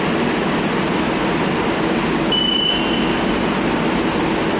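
Madrid Metro series 2000A train standing at the platform with its on-board equipment running: a steady hum under a rushing noise. A short high beep sounds a little past halfway.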